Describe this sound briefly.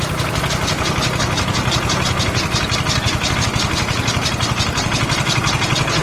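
Miniature single-cylinder model diesel engine starting up.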